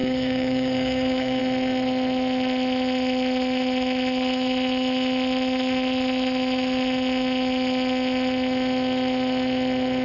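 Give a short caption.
Onboard sound of a radio-controlled model plane's motor and propeller.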